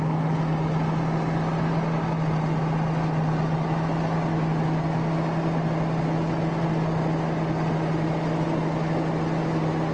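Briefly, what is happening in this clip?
Caterpillar D8K crawler tractor's diesel engine running steadily under load as it tows a 463G hydraulic scraper stripping topsoil.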